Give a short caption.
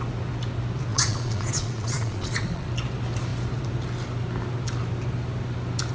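Eating sounds: scattered sharp clicks and smacks of chewing and of a fork picking at fried fish in a foam takeout container.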